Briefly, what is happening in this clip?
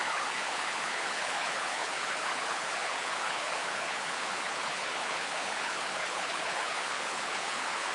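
Waterfall cascading over stepped rock ledges into a pool: a loud, steady rush of falling water.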